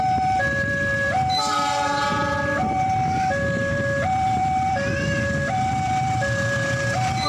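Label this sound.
crossing alarm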